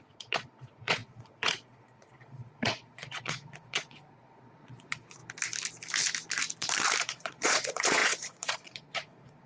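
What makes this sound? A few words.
card pack wrapper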